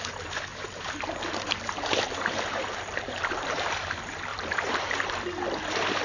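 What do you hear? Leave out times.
Feet wading through a shallow, muddy floodwater crossing, splashing step after step in water below knee depth.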